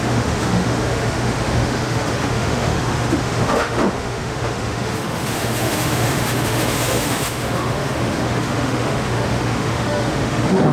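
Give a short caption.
Clear plastic bag crinkling in several short bursts as raw shrimp are bagged by hand, over a steady rushing noise with a low hum.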